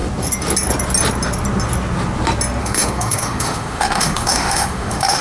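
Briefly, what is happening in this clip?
Knife cutting thin rounds from a raw green eggplant held in the hand: a string of short crisp cuts, with the glass bangles on the wrist jingling along.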